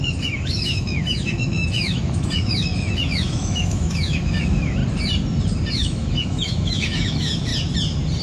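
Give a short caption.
A chorus of birds chirping, many short downward-sliding calls repeated quickly and overlapping.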